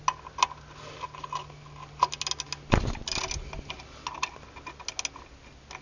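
Ratchet wrench with a 13 mm socket clicking in short runs as it is swung back and forth, loosening the water pump pulley nuts, with two dull knocks, about two and a half seconds in and near the end.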